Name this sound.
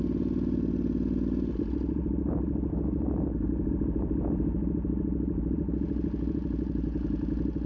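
motorcycle engine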